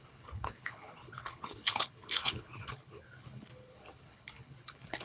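A pit bull chewing a bite of hot dog it has just taken from a hand: faint, irregular clicks and smacks of its jaws.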